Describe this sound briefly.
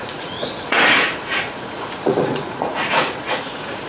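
Chalk drawing lines on a blackboard.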